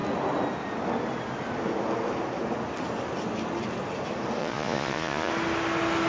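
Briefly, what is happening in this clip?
Motorcade vehicles moving at low speed: motorcycle and car engines with tyre and road noise.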